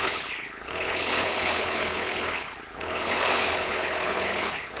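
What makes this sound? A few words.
brush cutter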